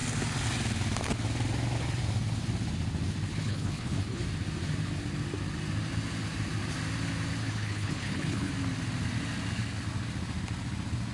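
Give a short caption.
Quad bike (ATV) engines running at low revs, a steady low drone with only small changes in throttle.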